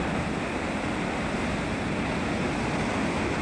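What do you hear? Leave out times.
Heavy ocean surf.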